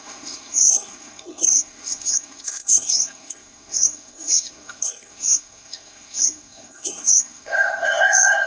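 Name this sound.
nestling bird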